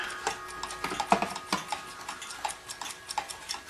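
Several mechanical clocks ticking out of step with one another, a few ticks a second in an uneven mixed rhythm.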